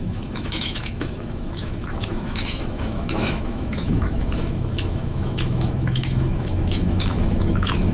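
Small metal spoons clinking and scraping against plates as chatpate is scooped up, a run of irregular sharp clicks.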